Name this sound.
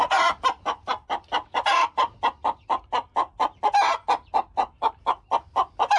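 chicken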